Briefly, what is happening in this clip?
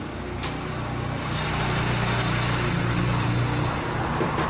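A motor vehicle passing by.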